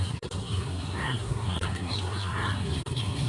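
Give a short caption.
Birds chirping and calling: many short, high chirps throughout.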